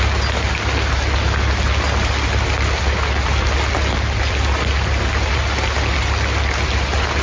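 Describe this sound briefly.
Steady rain falling, an even hiss with individual drop hits scattered through it, over a steady low rumble.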